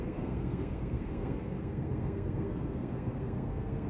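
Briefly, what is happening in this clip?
Steady low rumble on the open deck of a cruise ship under way, with a faint hum running underneath.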